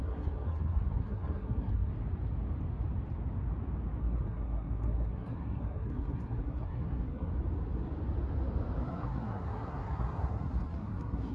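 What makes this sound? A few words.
traffic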